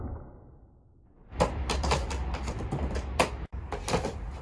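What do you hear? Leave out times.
Ball hockey stick blade rapidly tapping and dragging a ball on a practice mat during stickhandling: a fast clatter of clicks in two long runs, with a pause of a few scattered knocks between them.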